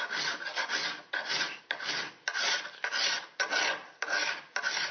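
A hand file draw-filing the rusty, pitted steel spine of an old drawknife, pulled in rasping strokes about twice a second, each stroke carrying a steady high note. The file is cutting through rust to smooth the back of the tool.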